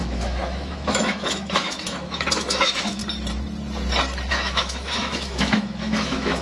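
Hydraulic excavator's diesel engine running steadily, with frequent sharp metallic clinks and knocks from the machine's steel bucket and tracks as it works.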